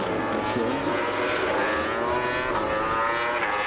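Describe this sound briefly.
Racing motorcycles on the Bol d'Or endurance circuit at night, several engines at once, their notes rising and falling in pitch as the bikes accelerate, shift and brake through the corners and pass by.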